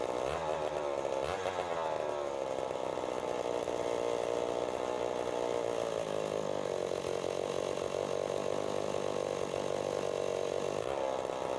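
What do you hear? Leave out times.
1961 West Bend 820 Power Bee single-cylinder two-stroke go-kart engine running loud and being revved up and down by hand at the throttle, its pitch repeatedly rising and falling.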